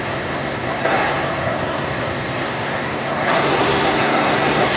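Steam hissing steadily from the standing C36-class steam locomotive 3642, growing suddenly louder about a second in and again about three and a half seconds in.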